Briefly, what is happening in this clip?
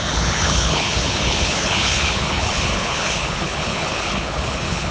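Lockheed HC-130H's four Allison T56 turboprop engines droning with a high turbine whine.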